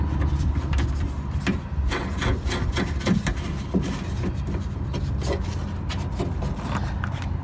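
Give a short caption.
Small metallic clicks and taps scattered throughout, as nuts are threaded by hand onto the studs of a Chevy Silverado rear door latch bracket. A low steady rumble runs underneath.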